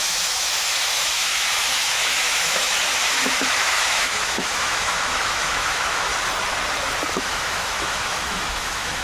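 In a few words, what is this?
frying food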